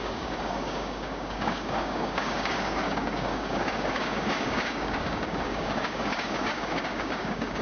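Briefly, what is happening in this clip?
Train coaches rolling past over the station throat's pointwork, with a steady rumble of wheels on rail and irregular clacks as the wheels cross the joints and points.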